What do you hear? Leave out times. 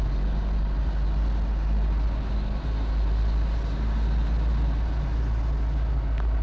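Engine and road rumble of a large vehicle, heard from inside its cab while driving: a heavy, steady low rumble with the engine note shifting in pitch.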